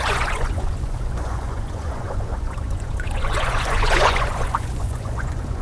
thiessow: strand - the city, the country & me: beach
sloshing waves over pebbles
the city, the country & me: march 6, 2013
6 March 2013, ~15:00